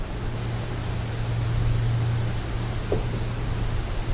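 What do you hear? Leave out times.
Steady hiss with a low electrical hum: the background noise of the recording, with no speech.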